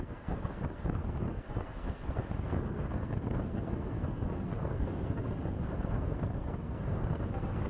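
Steady wind buffeting the microphone with a low road and engine rumble, as from riding a motorcycle at speed.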